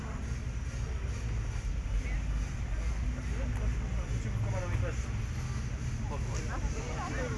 Fair at Park Nitribitta, Krynica-Zdrój, Polska - (653 BI) walk around fair
Binaural walk around fair at Park Nitribitta at Sunday around noon.
Recorded with DPA 4560 on Sound Devices MixPre6 II.
powiat nowosądecki, województwo małopolskie, Polska, 26 July 2020